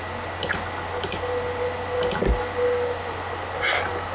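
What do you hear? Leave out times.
A few single computer mouse clicks, spaced apart, over a faint steady electrical hum.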